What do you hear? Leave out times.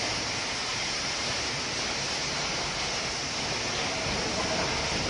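Horizontal hammer mill running under load and crushing scrap aluminum engine block into small chips: a loud, steady rushing din with a strong hiss.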